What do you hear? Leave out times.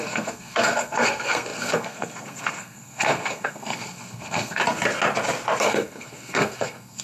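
Small objects being handled: irregular sharp clicks and taps, about a dozen, with faint rustling between them.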